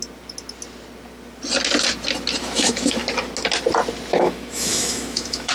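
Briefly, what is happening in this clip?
Irregular taps, clicks and scrapes close to the microphone, like something being handled right by the phone.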